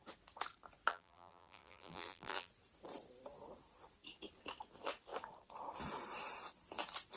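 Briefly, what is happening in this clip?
Close-up mouth sounds of eating spicy ramen noodles with pork.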